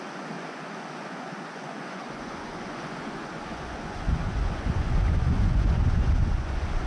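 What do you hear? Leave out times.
Steady rushing of river water over a shallow riffle ahead of the kayak.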